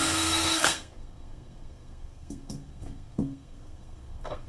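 Cordless drill running at a steady speed, stopping abruptly about a second in, followed by a few light clicks and taps.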